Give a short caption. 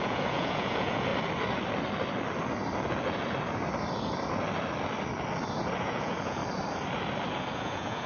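Hand-held gas torch flame burning with a steady rushing hiss as it chars the surface of a wooden plank.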